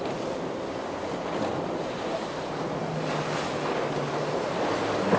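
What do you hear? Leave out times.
Waves breaking and churning water, with wind buffeting the microphone and a boat's engine running underneath, its tone coming and going.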